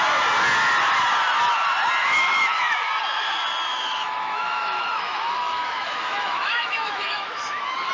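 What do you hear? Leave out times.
Concert crowd cheering and screaming loudly, many high-pitched shrieks overlapping one another.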